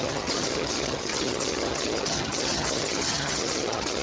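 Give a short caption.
Fireworks bursting overhead in quick succession.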